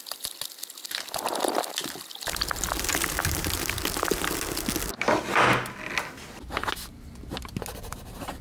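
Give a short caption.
Dry, grainy material crackling and crunching.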